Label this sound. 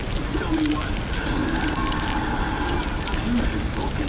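dove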